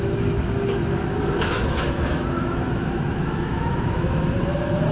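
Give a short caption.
Seoul Subway Line 8 train heard from inside the car as it pulls away from a station and accelerates into a tunnel. Under a steady running rumble.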